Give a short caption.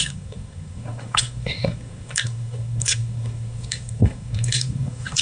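Chewing of soft Royce nama chocolate.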